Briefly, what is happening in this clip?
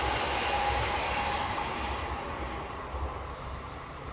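A 681 series limited express electric train passing at speed.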